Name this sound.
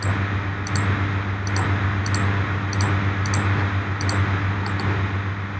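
computer mouse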